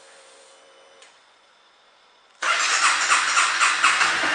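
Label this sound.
motorcycle engine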